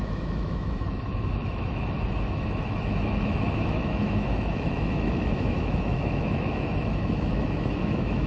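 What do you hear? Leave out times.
Sonified Voyager 2 recording of Neptune's radio and plasma-wave emissions, played as sound.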